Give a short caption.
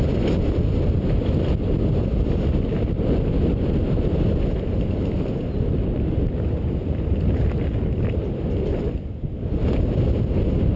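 Wind noise buffeting a helmet-mounted camera's microphone while a mountain bike rolls fast over loose gravel, with tyre crunch and scattered rattles from the bike.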